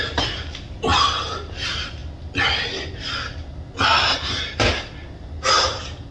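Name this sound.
breathing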